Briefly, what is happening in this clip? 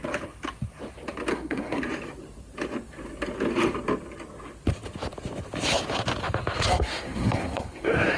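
Handling noises from a VHS cassette being handled and moved about.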